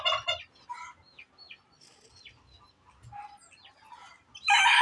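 Chickens calling: a short loud call right at the start, a few faint chirps, then a rooster crowing near the end.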